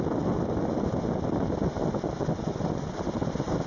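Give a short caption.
Wind buffeting the microphone over the steady running of a speeding tour boat's motor and the rush of water past the hull, a dense, fluttering noise with no break.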